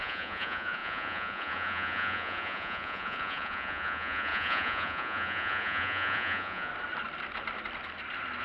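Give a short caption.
Off-road vehicle driving over a rough dirt track, heard from a camera on its bonnet. The engine rises and falls with the throttle under a steady din of driving noise.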